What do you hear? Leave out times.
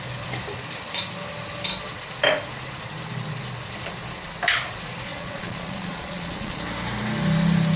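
Sliced onions sizzling steadily in hot oil in a pot under a heap of tomatoes and ground spices, with a few short sharp clicks.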